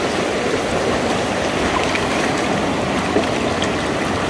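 Shallow rocky river flowing and rippling over stones in a steady rush, with two light clicks near the end.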